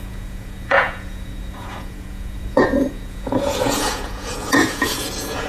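Three light clinks of kitchenware being handled, roughly two seconds apart, with a faint hiss between the second and third.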